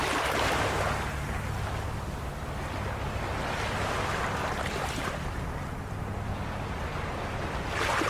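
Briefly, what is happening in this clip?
Ocean surf.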